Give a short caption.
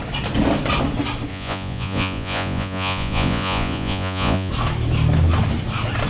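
Belgian Malinois moving about on a tiled floor, its claws tapping the tiles in many light clicks.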